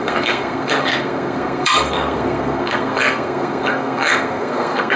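Small green pet parrot making a scattered series of short, sharp clicks and chirps, about a dozen, the loudest about one and a half seconds in.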